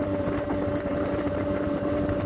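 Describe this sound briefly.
Boat engine running steadily, a continuous droning hum with a fixed pitch.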